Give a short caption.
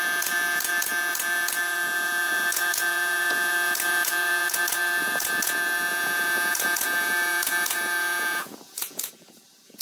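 Pneumatic brad nailer firing nails into pine boards: dozens of sharp single shots at irregular intervals.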